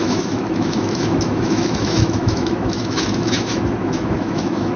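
Packaging rustling and crinkling, with short sharp clicks, as a new keyboard is unpacked from its box and its manual handled, over a steady background hum.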